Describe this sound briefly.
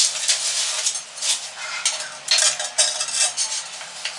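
Irregular sharp clinks and short scrapes of hard ceramic tile and hand tools being handled while tiling.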